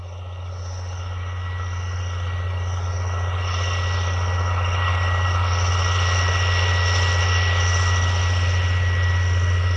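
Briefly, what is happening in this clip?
Challenger MT865C tracked tractor's Caterpillar C18 diesel engine droning steadily under load as it pulls a Kinze 3600 corn planter, with a thin steady whine above it. The drone grows steadily louder as the tractor approaches.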